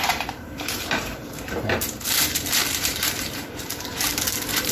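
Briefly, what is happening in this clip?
Small tactile push-button switches being sorted through by hand: an irregular, continual clatter of small clicks and rustles.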